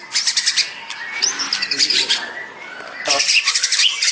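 White-rumped shama singing: bursts of rapid, sharp chattering notes in imitation of fighting tree sparrows, its 'gereja tarung' fill, with a short whistled phrase in the middle and a long chattering run near the end.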